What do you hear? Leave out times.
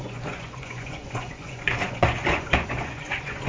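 Hands spreading wet sliced onion and carrot over potato chunks in a metal pan: faint, wet rustling of the vegetable pieces.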